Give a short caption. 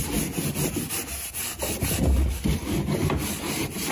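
Scrubbing brush rubbed over a soapy car body in irregular back-and-forth strokes.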